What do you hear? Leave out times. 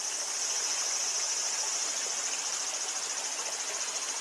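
Cicadas singing in a steady, high-pitched continuous drone over the even babble of a small stream.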